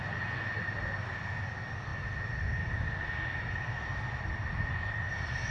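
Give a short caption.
McDonnell Douglas F-4 Phantom II's twin General Electric J79 turbojets at taxi power: a steady high whine over a low rumble.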